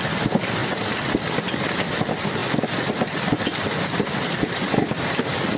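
Hailstorm: hailstones and rain pelting an awning and the pavement in a dense, steady clatter of many small impacts.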